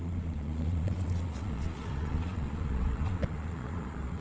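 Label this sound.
machine hum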